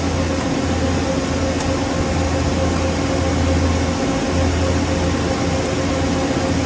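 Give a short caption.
Mori Seiki MH-63 horizontal machining center running under power: a steady hum with several held tones.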